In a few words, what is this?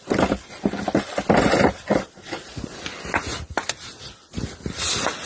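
rocks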